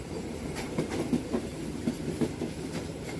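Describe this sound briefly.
KA Lodaya passenger coaches running through at speed on the adjacent track at close range: a steady rumble with wheels clattering over the rail.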